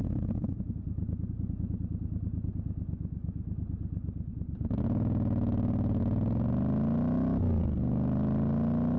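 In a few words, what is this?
motorcycle engine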